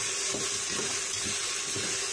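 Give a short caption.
Sliced onions sizzling in hot oil and ghee in a pressure cooker, stirred with a steel spatula that scrapes the pot.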